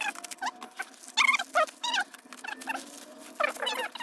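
Scissors cutting through a plastic mailer bag and the packaging being pulled open, heard as a few short rustling, squeaky bursts of plastic.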